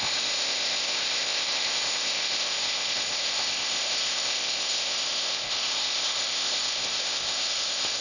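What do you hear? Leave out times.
MIG welding arc crackling steadily as a bead is run along an outside corner joint of quarter-inch steel plate, fed with .030 wire at about 19.7 volts and 283 inches per minute of wire.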